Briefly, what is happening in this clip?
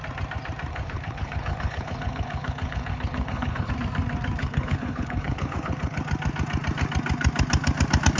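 Kubota ZT140 walk-behind tractor's single-cylinder diesel engine chugging steadily with rapid even exhaust beats as it pulls a disc plough through the soil.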